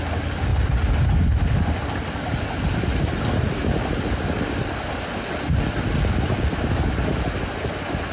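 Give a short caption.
Steady hiss of rain falling on leaves.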